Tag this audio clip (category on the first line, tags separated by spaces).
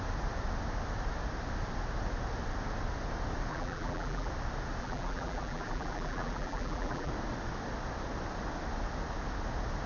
Soundscapes > Nature
artistic-intervention sound-installation modified-soundscape data-to-sound phenological-recording soundscape alice-holt-forest natural-soundscape nature field-recording Dendrophone weather-data raspberry-pi